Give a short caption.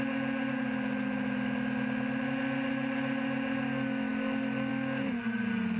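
DJI Phantom 2 quadcopter's motors and propellers running steadily in flight, heard from on board.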